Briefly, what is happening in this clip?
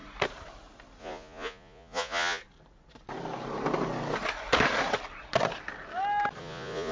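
Skateboard wheels rolling on concrete, broken by sharp clacks of the board popping and landing several times.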